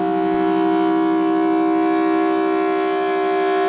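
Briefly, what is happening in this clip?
Federal Signal Thunderbolt outdoor warning siren sounding a steady alert tone, swelling and fading as its horn rotates. The pitch wavers slightly, the sign of an ailing siren.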